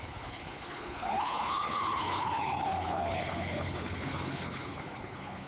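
An emergency vehicle's siren sounds once, rising quickly and then winding down slowly over about two and a half seconds. Beneath it runs the low, steady sound of a fire engine pulling away, loudest in the middle.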